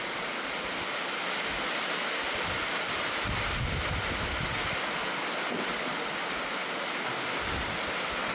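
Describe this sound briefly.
Steady rain hiss.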